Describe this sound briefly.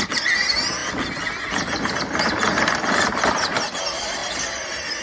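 Electric ride-on toy car driving and towing a garden wagon, its plastic wheels rattling and rolling over pavement and grass.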